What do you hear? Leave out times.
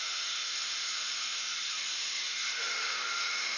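Milling machine fly-cutting a metal grinder tool rest with a face mill holding a single carbide insert: a steady spindle hum under a loud, even noise of the cut.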